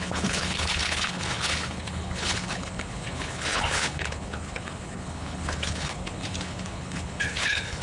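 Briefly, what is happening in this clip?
Scattered clinks, knocks and scrapes of a metal push-bar mounting bracket being handled and worked onto a bolt in a pickup's frame.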